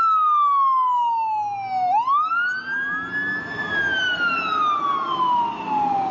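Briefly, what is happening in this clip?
Fire engine siren sounding a wail.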